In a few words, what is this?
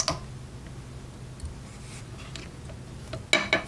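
ratchet wrench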